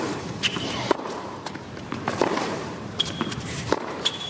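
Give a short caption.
Tennis rally on a hard court.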